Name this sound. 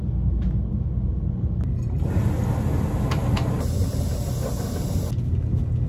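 pouring liquid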